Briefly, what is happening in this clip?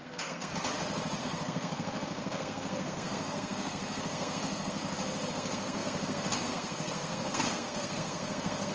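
Small engine of a bar stool racer kart running steadily.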